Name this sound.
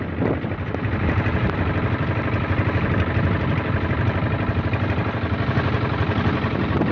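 boat engine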